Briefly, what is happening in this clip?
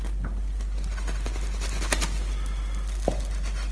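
A wooden spatula cuts through a cooked omelette and scrapes on the frying pan: a few light scrapes and clicks over a steady low hum.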